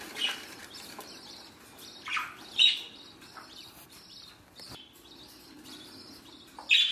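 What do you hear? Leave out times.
Budgerigars in a nest box giving short, sharp chirps and squawks, about a dozen spread out, each brief and loud, with rustling movement in the wood-shaving litter between them.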